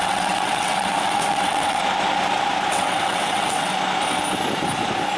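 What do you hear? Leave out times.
Greyhound intercity coach's diesel engine running as the bus drives close past.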